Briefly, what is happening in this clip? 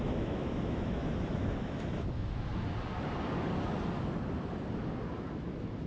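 Heavy wind buffeting the microphone of a camera mounted on a moving e-bike, with surf running behind it.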